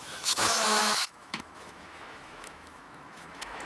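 Power drill briefly whirring, under a second long, about half a second in, as a hole is started through a batten held against a brick wall.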